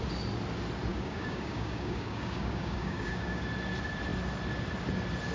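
Freight train of tank cars rolling past with a steady rumble of wheels on the rails. A faint thin high tone joins about halfway through.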